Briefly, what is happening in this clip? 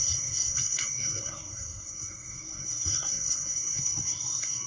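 Crickets trilling in a steady high tone.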